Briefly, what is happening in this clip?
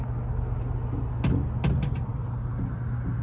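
Urban street ambience.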